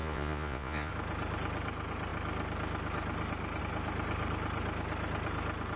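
A 1981 tractor's engine idling steadily.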